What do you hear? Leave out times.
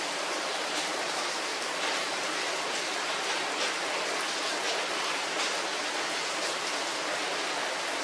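Steady rain falling: an even hiss with faint scattered drop ticks.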